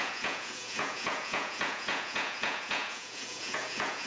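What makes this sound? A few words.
power hammer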